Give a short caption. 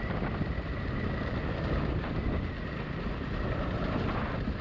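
Motorcycle engine running under way on a rough gravel road, with wind buffeting the microphone and a few knocks from bumps. The engine note holds steady.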